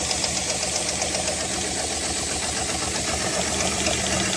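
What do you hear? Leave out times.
HighTex 7273CNC heavy-duty programmable pattern sewing machine. A few short, sharp clicks come first.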